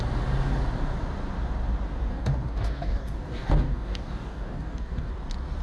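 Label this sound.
car interior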